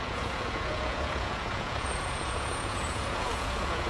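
Heavy dump truck's engine running as it moves past close by, a steady low rumble over street noise.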